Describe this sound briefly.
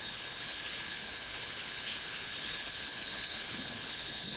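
Steady machinery running: a continuous hiss with two high, steady whining tones through it.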